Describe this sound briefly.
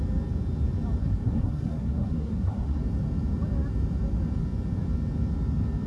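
Boeing 737-700's twin CFM56-7B turbofans spooling up to takeoff thrust, heard inside the cabin over the wing.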